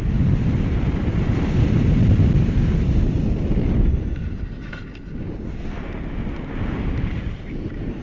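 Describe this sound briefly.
Wind rushing over the camera microphone in paragliding flight.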